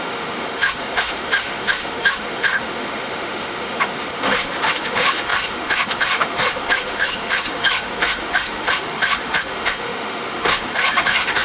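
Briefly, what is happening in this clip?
Hand hammer striking red-hot steel on an anvil, in runs of quick blows with short pauses, the anvil ringing after each strike.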